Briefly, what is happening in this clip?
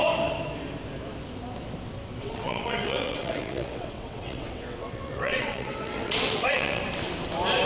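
Training longswords clacking together in a fencing exchange.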